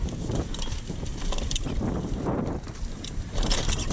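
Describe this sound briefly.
Mountain bike ridden along a dirt trail: a steady rumble from the tyres and air buffeting the camera microphone.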